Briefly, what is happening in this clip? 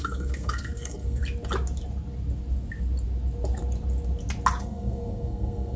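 White vinegar poured in a thin stream from a plastic jug into a glass measuring cup, trickling and dripping.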